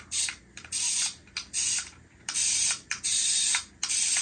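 Tiny electric drive motors of a Top Race TR-011 mini RC excavator whirring in about six short bursts, each under a second, as the controller buttons are pressed one after another.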